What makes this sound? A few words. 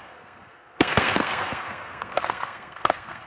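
fireworks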